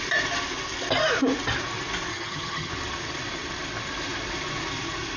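A person coughs loudly once, about a second in. Under it, the spice masala is frying in hot mustard oil in an aluminium pressure cooker, a steady sizzle as it is stirred.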